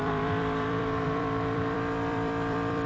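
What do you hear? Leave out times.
Yamaha MT-10's crossplane inline-four (CP4) engine pulling through its mid range, heard from the rider's seat.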